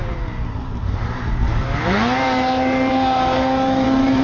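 Turbocharged two-stroke mountain snowmobile engine in deep powder. It eases off, then revs up about two seconds in and holds at high revs as the sled climbs and stands nearly upright, with a steady low rumble underneath.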